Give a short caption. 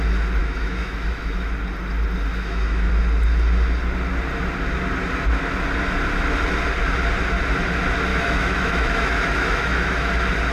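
Kawasaki KLR650 single-cylinder engine running steadily while riding along a dirt road, mixed with wind rush over the camera microphone and tyre noise on gravel.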